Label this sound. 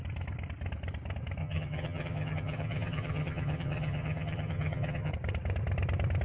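motorcycle engine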